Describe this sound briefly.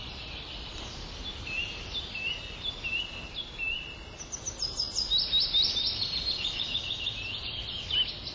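Songbirds chirping and trilling, several calls overlapping and coming in waves.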